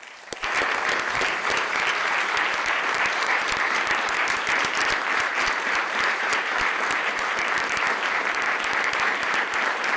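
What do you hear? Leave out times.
A large crowd applauding.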